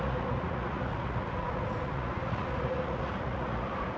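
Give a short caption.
Steady road traffic.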